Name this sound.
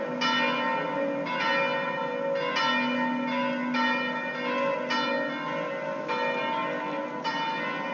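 church bell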